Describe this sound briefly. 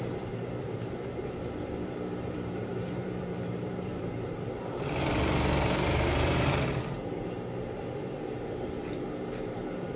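Industrial sewing machine with a steady motor hum, stitching tape binding onto a blue vinyl sheet in three short runs.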